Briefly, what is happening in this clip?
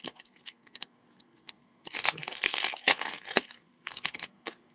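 Upper Deck Artifacts hockey card box and foil pack wrappers being torn open by hand.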